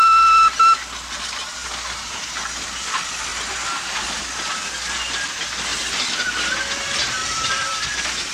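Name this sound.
steam whistle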